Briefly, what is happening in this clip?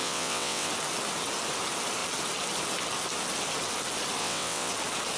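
Steady rain falling, an even hiss that holds without a break or rise.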